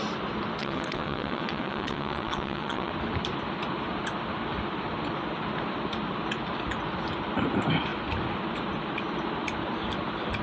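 Eating by hand, picked up close on a clip-on microphone: soft, irregular clicks of chewing and lip smacks, and fingers working rice and fish curry in a steel bowl, over a steady hiss. A louder, muffled sound comes about seven and a half seconds in.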